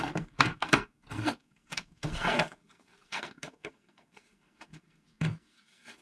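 Handling noise of a plastic cartridge display board being turned over and tilted in the hands. A quick run of small plastic taps, clicks and rubs comes first, then a few separate knocks, the loudest about five and a half seconds in.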